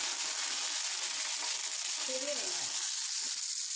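Curry leaves, mustard seeds and fenugreek frying in hot groundnut oil in a kadai: a steady sizzle with scattered crackles, as in a South Indian tempering.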